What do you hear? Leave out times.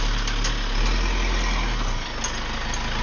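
Toyota Hilux pickup's engine running close by, a steady low rumble that swells and eases a little.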